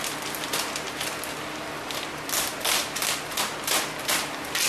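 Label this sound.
plastic bag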